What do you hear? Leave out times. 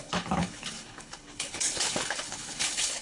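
Hands opening a sealed Topps Tier One card box.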